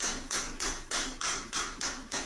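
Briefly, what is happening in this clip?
Tip of a serrated kitchen knife stabbing rapidly at a phone screen covered by a shock-absorbing plastic screen protector.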